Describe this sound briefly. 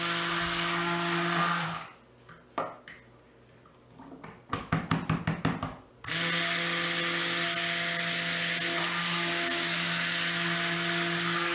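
Electric stick blender running in a bowl of soap oils, mixing clay and colloidal oats into them.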